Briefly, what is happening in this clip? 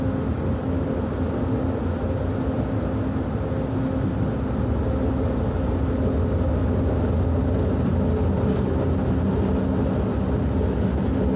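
Ride noise inside an EG2Tv Ivolga electric train under way: a steady rumble of the running gear with a constant hum.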